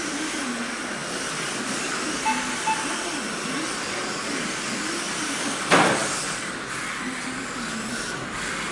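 Kyosho Mini-Z RC cars running on an indoor carpet track: a steady electric-motor whine and tyre hiss, with the pitch rising and falling as the cars accelerate and brake. Two short beeps come about two seconds in, and a sharp knock about five and a half seconds in.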